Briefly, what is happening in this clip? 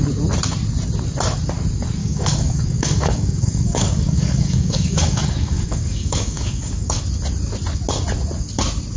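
Sepak takraw ball being kicked back and forth.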